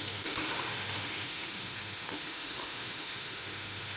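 Hot oil sizzling steadily as batter-coated potato fries deep-fry in a wok, with a few light clicks about half a second in and again a little past two seconds.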